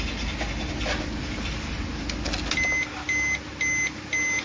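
The Maruti Swift's ignition key clicks off about two and a half seconds in, and the car's warning chime then beeps five times, about two beeps a second. It stops with a second click near the end as the key is turned back on.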